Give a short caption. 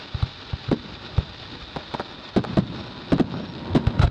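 Fireworks display: aerial shells bursting in a rapid, irregular run of sharp bangs over a steady crackling hiss.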